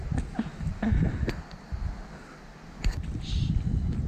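Gusty wind buffeting the microphone, with a few knocks, for about two seconds; then a sharp click, and a short whispered "shh" near the end.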